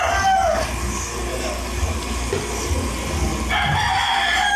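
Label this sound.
rooster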